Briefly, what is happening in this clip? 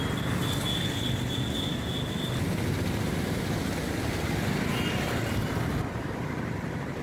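Road traffic noise on a flooded street, with vehicle horns honking now and then.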